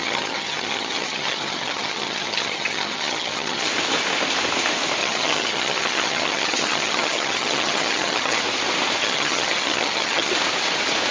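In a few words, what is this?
rain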